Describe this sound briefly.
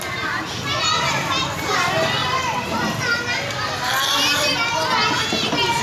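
Children's voices chattering and calling out as they play.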